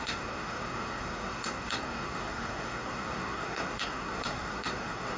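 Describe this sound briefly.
Eleven sharp light clicks, most in quick pairs, over a quiet room: the switch of a handheld UV torch being clicked on and off while curing UV resin on the fly's head.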